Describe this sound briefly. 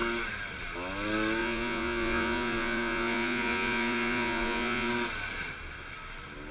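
Small single-cylinder two-stroke snowmobile engine running at high revs under race throttle.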